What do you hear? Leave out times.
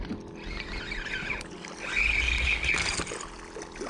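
Close handling noise from hands working a spinning reel and rod right at the microphone: uneven knocks, clicks and scratchy rubbing.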